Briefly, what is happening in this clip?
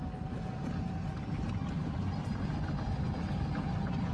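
Electric golf cart on a paved path: a steady low rumble with a faint, even whine throughout.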